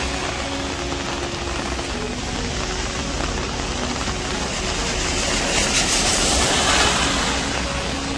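Steady hiss of rain falling on a wet street, swelling briefly about six to seven seconds in.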